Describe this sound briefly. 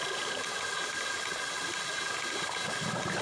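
Scuba divers' regulator exhaust bubbles heard underwater.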